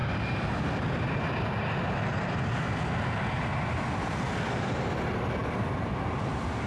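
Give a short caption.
Airbus A320's twin jet engines at takeoff thrust during the takeoff roll.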